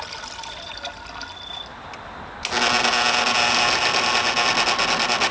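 Water poured from a pitcher into a grindstone's trough. About halfway through, an old Sedcon garage door opener motor switches on with a click and runs steadily with a fast, even pulsing, driving the wet grindstone through double down-geared belt pulleys.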